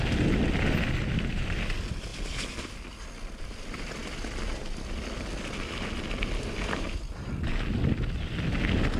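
Wind buffeting the microphone: a loud, low rumbling roar that surges and eases, dipping briefly about two and a half seconds in and again about seven seconds in.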